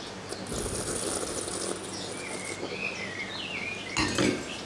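Red wine slurped from a glass, sucked in with air as a hissing draw to aerate it on the palate. A bird chirps, and about four seconds in the glass is set down on the table with two quick clinks.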